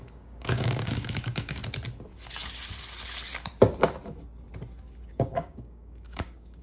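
A deck of large oracle cards being shuffled by hand: a dense run of quick card snaps for about a second and a half, then a smoother sliding rustle, followed by a few separate clicks.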